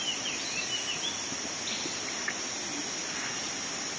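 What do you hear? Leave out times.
Forest ambience: a steady high-pitched insect drone with short bird chirps and trills scattered throughout.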